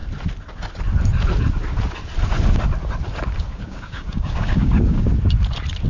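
Dogs panting close to the microphone, over a heavy, uneven low rumble on the microphone that swells and fades.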